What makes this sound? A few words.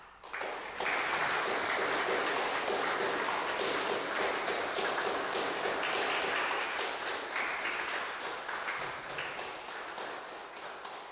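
audience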